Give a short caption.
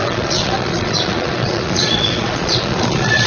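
A rooster crowing.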